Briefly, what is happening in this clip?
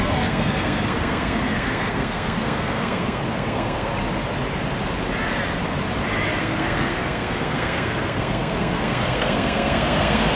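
Steady road-vehicle noise, engine and tyre noise of a car on the road.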